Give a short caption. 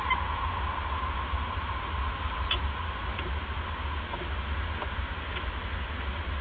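Barn owl calling in the nest box.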